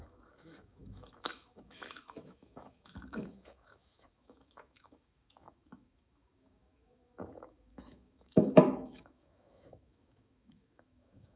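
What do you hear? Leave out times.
Close-up eating sounds: crisp crunching bites of a raw onion ring and chewing of roti with spicy matar paneer, many short crunches and chews.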